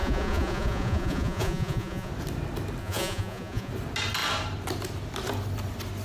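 Scissors cutting the sticky tape sealing a small cardboard box: a few sharp snips and a short scraping rasp about halfway through, then the cardboard flap being lifted open near the end.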